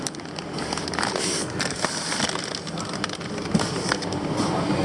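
Plastic fish-shipping bags rustling and crinkling as they are handled and lifted out of the box, with many small irregular crackles and clicks.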